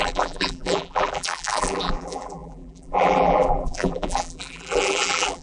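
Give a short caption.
Close-miked eating sounds.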